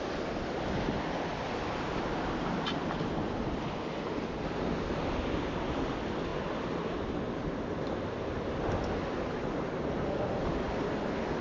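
Steady rush of surf breaking against jetty rocks, with wind buffeting the microphone.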